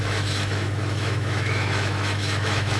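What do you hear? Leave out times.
Small brush scrubbing the leads of a surface-mount chip on a TV circuit board with cleaning liquid: soft, continuous rubbing over a steady low electrical hum.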